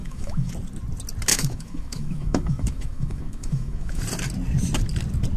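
Fishing boat's engine running with a low steady hum, with scattered sharp clicks and knocks over it.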